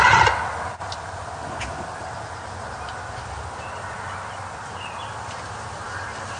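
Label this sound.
turkey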